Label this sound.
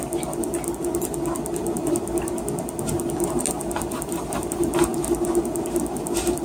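cutlery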